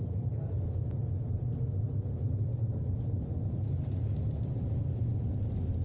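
Steady low rumble heard inside a Miami Metromover car as the rubber-tyred people mover runs along its elevated concrete guideway. Light rattling joins in during the last couple of seconds.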